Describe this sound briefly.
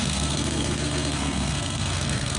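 A motorcycle engine idling.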